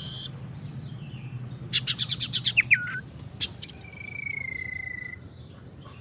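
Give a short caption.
Common iora (sirtu) singing: repeated bursts of quick, rattling high notes, several ending in a short lower note.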